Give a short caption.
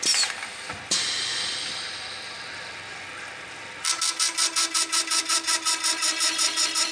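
Special-purpose double cutter and drill machine running.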